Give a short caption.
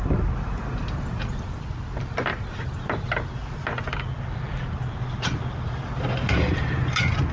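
Scattered clicks and knocks of a hex key and metal axle parts at a recumbent trike's wheel hub as the wheel is worked on its axle, with a steady low hum underneath.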